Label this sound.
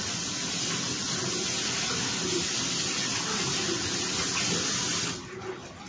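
water tap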